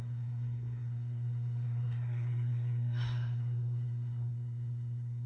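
A steady, low-pitched hum with faint higher overtones, like a motor or appliance running.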